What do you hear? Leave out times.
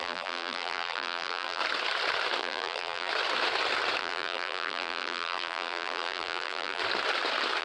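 Steady rain pattering on a greenhouse's plastic cover, heard from inside as a dense patter of many small drops.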